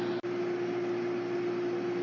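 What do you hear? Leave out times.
Inverter microwave oven being loaded and started: a few knocks and clunks of the plate going in and the door shutting.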